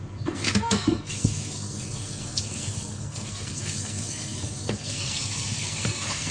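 Kitchen tap running into a sink, starting about a second in and running harder from about four and a half seconds in. A few knocks from the knife and cutting board come just before it.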